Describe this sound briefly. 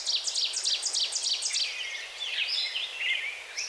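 Forest ambience with birds singing: scattered high chirps.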